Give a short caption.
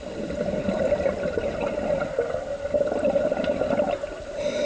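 Scuba diver breathing through a regulator underwater.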